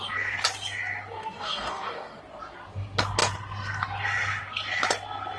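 Close-up handling sounds from a small cardboard box held to the microphone: four sharp clicks and taps, two of them close together about two and a half seconds in, with soft rustling over a steady low hum.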